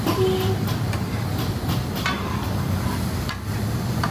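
Chopped beef liver sizzling in oil on a large flat tawa while a metal spatula stirs and scrapes through it, clicking against the pan several times.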